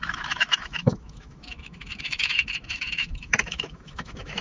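An MDF adjustable spacer being handled and turned: irregular small clicks and scrapes of the disc and its threaded steel bolt against the wooden block, with one low knock about a second in.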